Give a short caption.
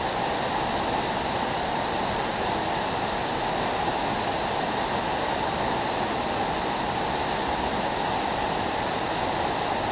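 Steady rushing of river water pouring through a spillway, an even roar without breaks.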